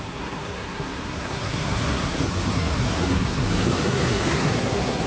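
Ocean surf, waves washing and breaking: the surge builds about one and a half seconds in and falls away near the end.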